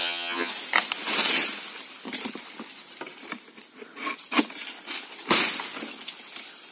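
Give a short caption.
Oil palm fronds rustling and cracking as a long-pole egrek sickle is worked in the palm's crown.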